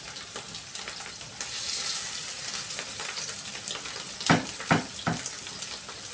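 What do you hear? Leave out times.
Meat patties (köfte) frying in hot oil in a pan: a steady sizzle with frequent crackling pops of spattering oil.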